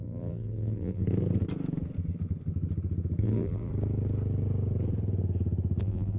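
Kawasaki Z125 Pro's small single-cylinder engine running steadily at low revs while the bike rides over a rough dirt trail, the chassis clattering and knocking over bumps. A brief falling squeak right at the start.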